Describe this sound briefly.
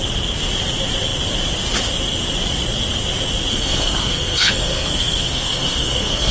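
Steady high-pitched drone of insects in the forest. Two brief sharp sounds cut through it.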